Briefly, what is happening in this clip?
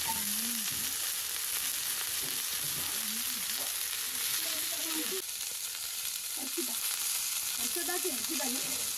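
Marinated chicken pieces sizzling in hot oil on a flat tawa griddle: a steady frying hiss.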